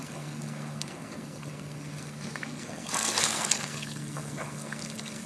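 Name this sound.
waves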